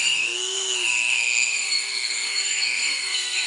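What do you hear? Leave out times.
Dremel rotary tool spinning a soft buffer wheel against a painted wheel hub.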